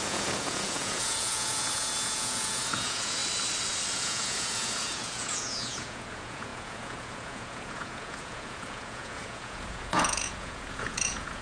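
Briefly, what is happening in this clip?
Aerosol can of chain wax spraying onto a steel axe head.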